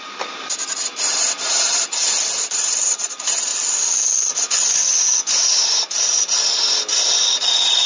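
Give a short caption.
Chisel cutting into a large wooden column spinning on a wood lathe: a steady high scraping hiss full of rapid ticks as chips fly off.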